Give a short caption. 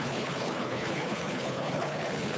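Several compact demolition-derby cars' engines running and revving at once in an indoor arena, their overlapping revs rising and falling continuously.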